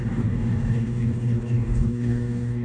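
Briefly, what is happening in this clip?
Steady low hum with several even overtones over faint background hiss.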